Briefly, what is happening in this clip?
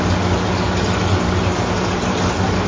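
Aquarium water running and bubbling steadily from the tank's filtration, with a low steady hum underneath.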